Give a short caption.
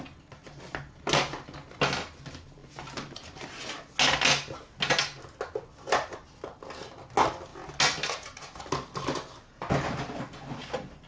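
Hands handling and opening a boxed hockey card set: irregular clicks and knocks of cardboard and packaging, with a few longer rustling stretches.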